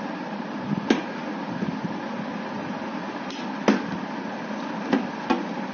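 Sharp plastic clicks, about five of them spread over several seconds, the one in the middle loudest, as the clear visor of a Vega full-face off-road helmet is fitted and snapped onto its side pivot mount.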